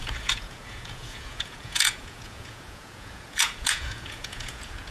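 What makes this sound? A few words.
airsoft gun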